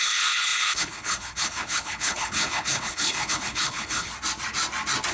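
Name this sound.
saw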